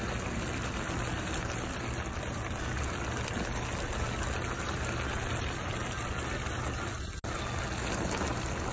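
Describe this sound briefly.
Tomato and red wine sauce simmering around chicken thighs in a hot pan, a steady sizzling bubble.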